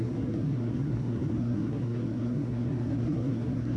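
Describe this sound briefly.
Cabin noise of a Boeing 787-9 on takeoff.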